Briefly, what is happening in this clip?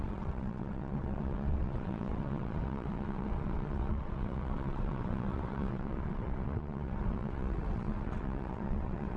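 Steady road and wind noise inside a moving car, with a low steady hum underneath.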